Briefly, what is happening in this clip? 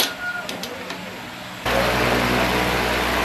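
Scattered mechanical clicks and small knocks of work on the motorcycle.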